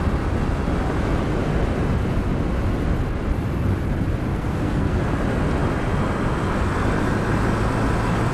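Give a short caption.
Honda Vario 125 scooter's single-cylinder engine running steadily while the scooter is ridden, heard from on board with its road and air noise.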